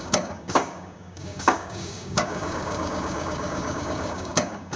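Automatic pattern sewing machine stitching a padded leather panel: a steady mechanical running hum. Three times it stops with a pair of sharp clicks, goes quieter for a moment, then runs again.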